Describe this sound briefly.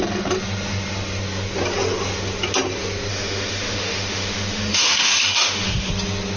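Metal cooking pots and utensils clinking and knocking now and then over a steady low hum.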